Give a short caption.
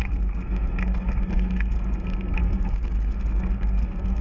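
Heavy wind rushing over the microphone of a camera on a mountain bike descending fast, with a steady hum from the all-terrain tyres rolling on tarmac.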